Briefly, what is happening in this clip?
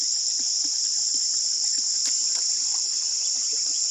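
Insect chorus in a forest: a steady, high-pitched buzzing drone.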